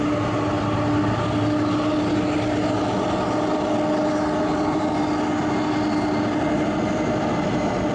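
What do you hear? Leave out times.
Twin turbofan engines of a Boeing 767-300ER taxiing at low thrust: a steady jet whine and rumble with held tones.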